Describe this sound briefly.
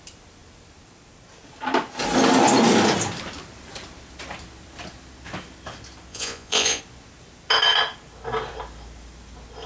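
Metal hand tools and parts clattering.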